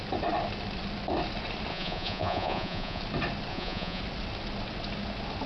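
A fork stirring eggs in a nonstick frying pan, with a few faint, irregular scrapes and taps over a steady low hiss.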